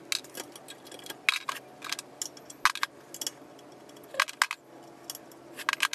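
Steel hex-bit sockets and a ratchet clinking against a car's rear brake caliper bolts as sizes are tried for the fit. The clinks are sharp, metallic and irregular, coming in several quick clusters.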